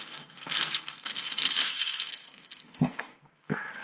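Honey Nut Cheerios pouring out of a bowl onto wet concrete: a faint, dry rustle of cereal pieces sliding out and landing for about three seconds, followed by a couple of brief soft sounds near the end.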